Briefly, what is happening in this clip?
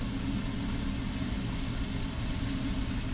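Steady low mechanical rumble.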